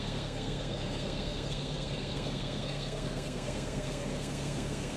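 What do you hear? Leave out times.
Steady hum of a commercial wok stove's gas burner and blower, with egg frying in hot oil in a wok and a spatula stirring.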